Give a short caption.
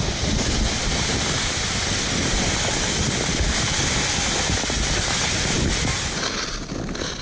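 Wind rushing over the microphone while skating.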